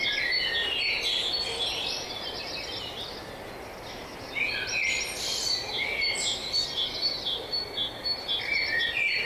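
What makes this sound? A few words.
birds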